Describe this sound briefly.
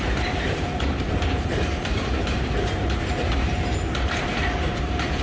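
Narrow-gauge sugarcane train of the Huwei sugar mill rolling past steadily on its light rails, with a thin, steady high tone over the rumble.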